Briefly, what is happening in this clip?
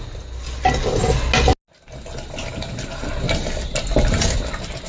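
Wooden spoon stirring and scraping a simmering liquid in a terracotta clay pot, with small knocks against the pot and bubbling.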